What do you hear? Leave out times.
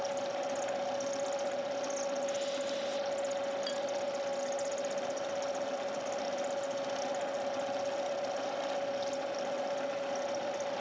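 Vertical milling machine cutting a 6 mm keyway into a shaft with an end mill.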